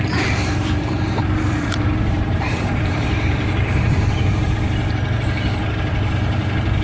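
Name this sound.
rumble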